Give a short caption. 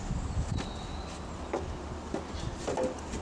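Wooden bed poles knocking and clattering against each other and the log frame as they are lifted and shifted into place, about six sharp knocks at irregular intervals.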